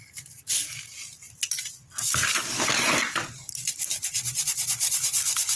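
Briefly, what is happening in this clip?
Crumbled sand-and-cement lumps rubbed by hand against the wire mesh of a round metal sieve, sifting the powder through.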